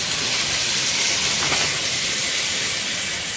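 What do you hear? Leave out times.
N gauge model of an Osaka Municipal 60 series train pulling away.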